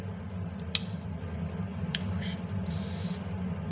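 A person eating spicy noodles between words: a few sharp mouth clicks, about one and two seconds in, and a short breathy hiss near three seconds, over a steady low hum.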